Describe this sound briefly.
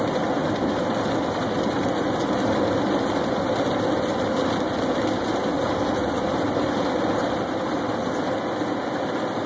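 Steady road and engine noise heard inside the cabin of a moving car, an even rumbling hiss with no change in level.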